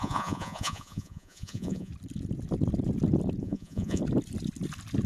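Dishes being washed by hand in a pot of water: splashing, trickling and the rubbing of a plate being scrubbed, with a couple of light clinks.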